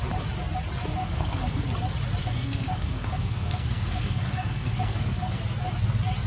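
Forest background of a steady high insect drone, with a short note repeating evenly about three times a second, over a low rumble.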